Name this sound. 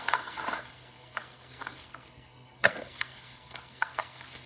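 baby bottle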